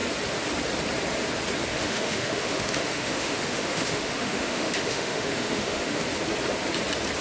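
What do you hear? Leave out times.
Steady rushing of a flowing stream, with a few faint clicks.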